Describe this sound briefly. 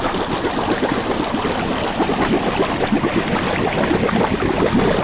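River water splashing and gurgling along a boat's hull in a steady, crackly wash.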